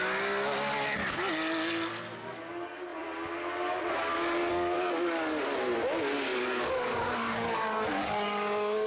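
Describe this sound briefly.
Racing engines at full throttle, the pitch climbing and dropping with each gear change and lift.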